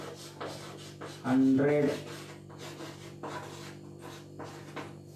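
Chalk scraping and tapping on a blackboard as words are written out in short strokes.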